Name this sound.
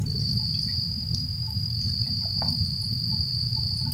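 cricket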